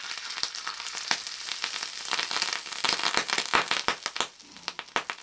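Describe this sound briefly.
Hot cooking oil at about 200 °C poured from a kettle onto the scored skin of a pig's head, sizzling and crackling with many sharp pops as the skin fries.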